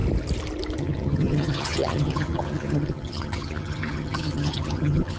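Wind buffeting the microphone in irregular low rumbles, the strongest about a second in and again near the end, over a faint steady hum.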